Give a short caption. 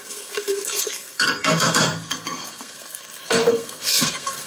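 A plastic blender jar knocking and clattering against a cooking pot as the last of a watered-down blended pepper mixture is poured and shaken out, a few scattered knocks with quieter handling and pouring between.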